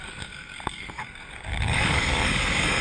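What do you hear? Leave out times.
Subaru car driving at speed heard from a camera mounted on the outside of the body: a steady rush of wind over the microphone with engine and tyre rumble beneath.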